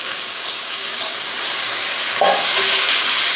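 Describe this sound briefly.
Chicken curry sizzling in a pot as a little water is poured in and stirred with a wooden spatula, the sizzle growing louder as the water meets the hot oil and masala.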